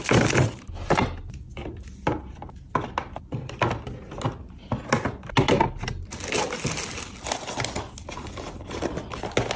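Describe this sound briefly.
Packaged food and plastic containers being handled and set into clear plastic fridge organizer bins and door shelves: irregular plastic clicks and knocks mixed with stretches of crinkling packaging.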